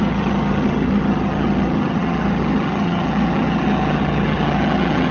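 Engine running at a constant speed: a loud, even drone whose pitch never changes.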